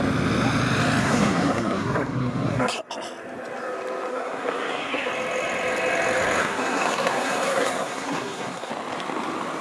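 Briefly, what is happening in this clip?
Motor vehicles passing close by on a road.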